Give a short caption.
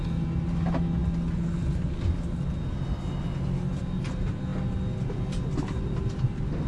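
Steady air-handling noise in an airliner boarding bridge with a faint steady whistle.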